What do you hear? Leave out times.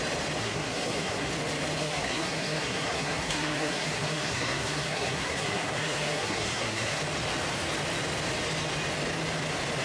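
Freight train of enclosed autorack cars rolling past at steady speed: a loud, even rumble of steel wheels on the rails.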